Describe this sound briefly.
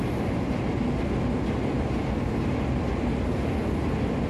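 Diesel engine of a dry-cargo river ship running steadily during locking, a loud, even, low drone that does not change.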